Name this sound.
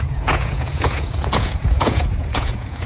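footsteps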